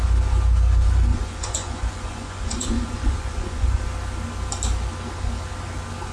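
Computer mouse button clicked three times, a second and then two seconds apart, each a quick double tick of press and release, over a low rumble.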